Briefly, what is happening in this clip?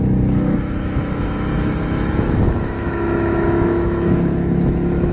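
Yamaha Grizzly ATV on Camso tracks, its single-cylinder engine running steadily under way, with engine speed shifting slightly up and down.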